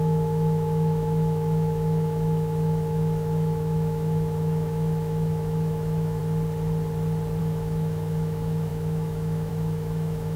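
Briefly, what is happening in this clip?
A struck resonant metal instrument rings out after a single stroke: a low hum with several higher overtones, slowly fading with a gentle, even wavering.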